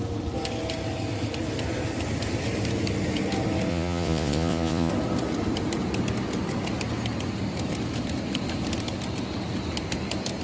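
Ride-on miniature train rolling past: a steady low mechanical hum under the clatter of small steel wheels over the rail joints. The clicks come faster and thicker as the cars go by, and the sound is loudest in the middle.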